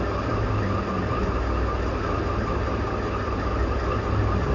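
Steady low mechanical hum in the background, even throughout with no strokes or changes.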